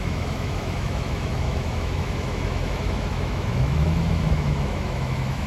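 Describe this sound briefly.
A car engine revving hard and accelerating away.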